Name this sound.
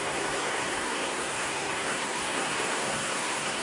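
flowing water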